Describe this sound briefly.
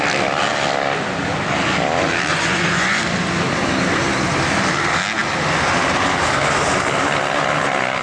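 Motocross bikes racing on a dirt track, their engines revving, rising and falling in pitch and overlapping without a break.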